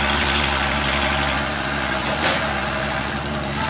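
Farm tractor's diesel engine running steadily, with a faint high whine that slowly drops in pitch.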